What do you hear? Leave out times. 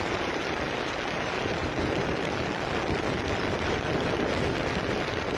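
Steady rushing, splashing water as a mobile crane truck's wheels plough through a shallow river.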